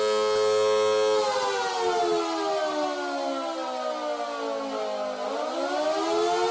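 Small electric motor siren with a flared horn, sounding a steady tone, then winding down in pitch over about four seconds and winding back up to full pitch near the end.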